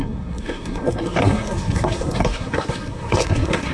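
Water sloshing and splashing around a paddleboard, over a steady low rumble, with two louder splashy moments, one about a third of the way in and one near the end.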